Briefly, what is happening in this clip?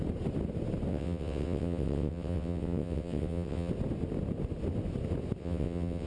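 Suzuki DR350 single-cylinder four-stroke dual-sport motorcycle running at steady road speed, heard from a bike-mounted camera, its engine blended with wind rumble on the microphone into a steady low roar.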